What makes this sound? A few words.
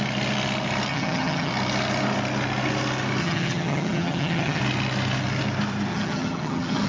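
tractor engine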